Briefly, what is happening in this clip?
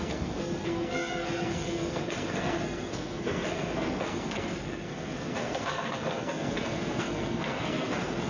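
Rotor aluminium die-casting machine and its workshop running: a steady hum under continual metallic clatter, clicks and knocks.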